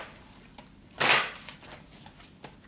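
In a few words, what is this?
playing cards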